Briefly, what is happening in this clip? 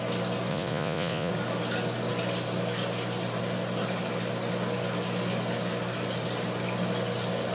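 Steady electrical hum with an even hiss: the room's constant background noise.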